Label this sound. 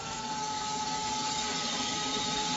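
lathe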